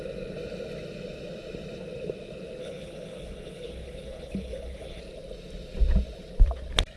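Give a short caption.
Muffled underwater sound of a swimming pool picked up by a GoPro in its waterproof housing: a steady low rumble and churning of water stirred by swimmers.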